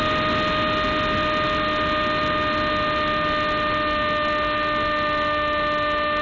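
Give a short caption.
An RC plane's motor and propeller running at a steady speed, heard from a camera on board.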